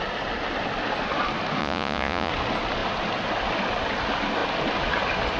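Shallow creek running fast over rocks in a small riffle: a steady rushing of water.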